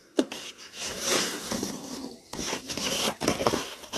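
Paper packaging being handled, rustling and crinkling, with a few sharp clicks and taps.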